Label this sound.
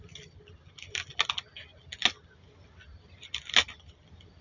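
monkey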